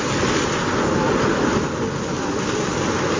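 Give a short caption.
Wind buffeting the microphone on the deck of a moving cruise boat, over the wash of water beneath the hull.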